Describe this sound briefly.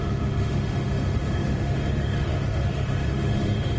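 Helicopter in flight heard from inside the cabin: steady, loud rotor and engine noise with a high, steady turbine whine over it.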